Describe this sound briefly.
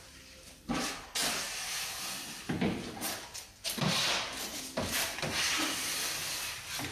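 A drywall finishing tool on a long extension handle being pushed along a wall-to-ceiling corner joint.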